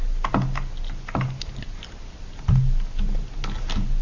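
Typing on a computer keyboard: a handful of irregularly spaced keystrokes with short pauses between them.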